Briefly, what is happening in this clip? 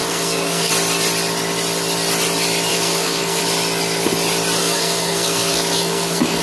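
Cordless drill with a scrub brush attachment running steadily, its motor whining and its bristles scrubbing foamy cleaner on a vehicle floor.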